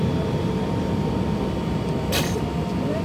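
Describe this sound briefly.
Airbus A319 cabin noise while taxiing: the steady low rumble of the jet engines and the airframe.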